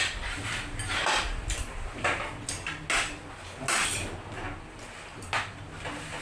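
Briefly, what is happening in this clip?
Spoon and fork clinking and scraping against plates and bowls during a meal, in irregular short clicks.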